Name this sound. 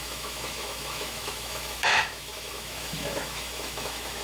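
garden rake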